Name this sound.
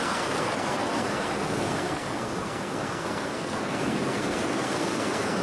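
ocean waves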